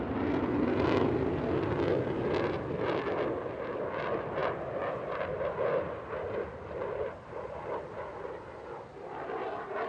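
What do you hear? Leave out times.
RAF Eurofighter Typhoon's twin EJ200 jet engines with afterburner lit, a crackling jet noise that dips.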